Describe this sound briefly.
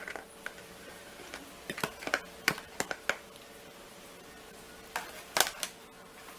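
Plastic bowl clicking and tapping against a plate as sauce-coated chicken wings are tipped and shaken out of it.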